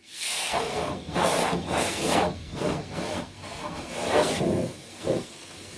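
Car wash heard from inside the car: water spray hissing against the outside of the body in uneven surges, starting just under half a second in.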